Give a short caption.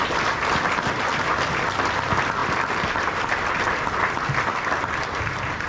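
Audience applauding.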